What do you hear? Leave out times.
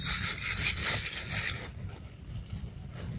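A macaque eating ripe mango.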